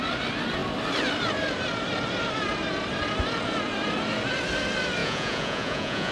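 Radio-controlled scale off-road truck driving, its electric drive whining in several tones that rise and fall with the throttle.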